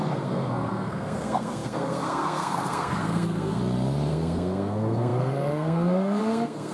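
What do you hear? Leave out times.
Subaru Impreza WRX STI rally car's turbocharged flat-four boxer engine revving hard as the car accelerates, shifts, brakes and turns through a circuit stage, the pitch climbing and dropping again and again. The sound breaks off abruptly several times.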